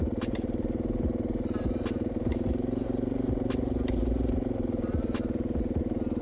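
Dirt bike engine idling steadily. Over it come scattered sharp clicks and a low thump about four seconds in, as a second dirt bike is kicked over on its kick-starter without starting.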